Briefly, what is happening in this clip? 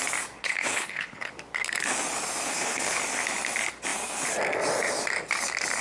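Aerosol spray can of grey undercoat hissing in several spray passes, cut by short pauses between them.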